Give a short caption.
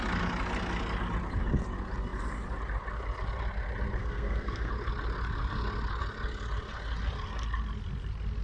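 Steady low drone of a farm machine's engine running in the distance.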